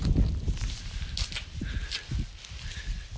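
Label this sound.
wind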